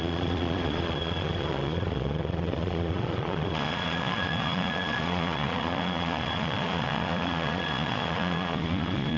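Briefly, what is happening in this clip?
CH-53 heavy-lift helicopter running, with the turbine engines' high steady whine over the rotor noise. The sound changes abruptly several times.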